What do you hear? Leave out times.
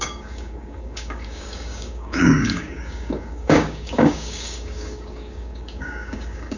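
Eating at a table.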